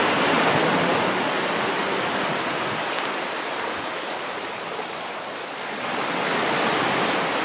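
Small sea waves breaking and washing up over sand at the water's edge, a steady hiss of surf and foam. It eases a little past the middle and swells again as the next wave comes in.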